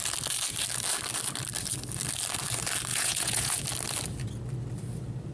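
Plastic wrapper of a pack of hockey cards being torn open and crumpled by hand, a dense crinkling and crackling that stops abruptly about four seconds in.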